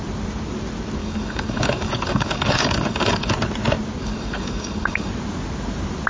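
Light plastic parts clicking and rattling for about two seconds, loudest around the middle, followed by short high chirps in quick pairs, twice, about a second apart, each pair rising in pitch.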